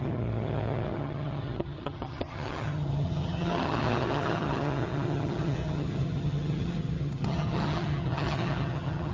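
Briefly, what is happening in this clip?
Cars pulling away past the roadside one after another, engines accelerating under a concrete road bridge.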